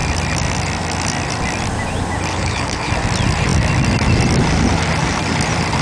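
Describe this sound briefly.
Outdoor ambience of scattered small bird chirps over a faint low hum.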